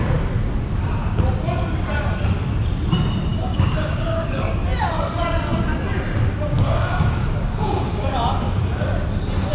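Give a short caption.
Volleyball play in a gym: the ball is struck and hits the floor again and again at irregular intervals, among players' scattered voices over a steady low rumble.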